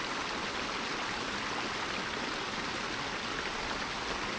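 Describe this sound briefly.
Small waterfall.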